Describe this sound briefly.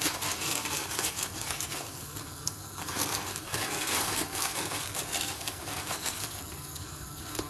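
A plastic bag of dry bow-tie pasta crinkles while the pieces rattle out of it and drop into a pan of boiling water, over the water's steady bubbling.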